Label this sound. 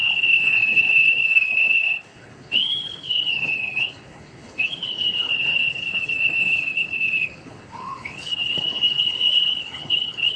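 human whistle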